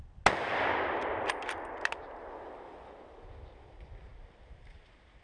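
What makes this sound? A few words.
rifle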